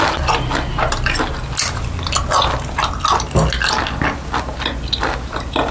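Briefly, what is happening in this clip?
Close-up chewing of boiled octopus: a run of short, irregular clicks and wet mouth noises.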